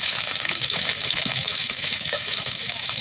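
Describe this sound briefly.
Sliced onions sizzling in hot oil in a steel kadai, with scattered crackles and a steel spatula scraping the pan as they are stirred.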